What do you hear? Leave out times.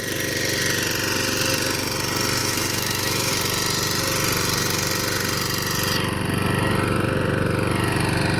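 Walk-behind power tiller's engine running steadily under load while its rotary tiller works the soil, a continuous rapid chugging.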